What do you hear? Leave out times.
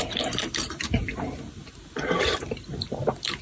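Close-up chewing and biting of a mouthful of chicken pozole, quiet and irregular, with short crunches.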